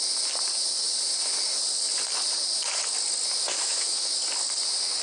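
Steady high-pitched chorus of insects, with irregular footsteps on a leafy dirt trail; a sharper snap comes about two-thirds of the way through.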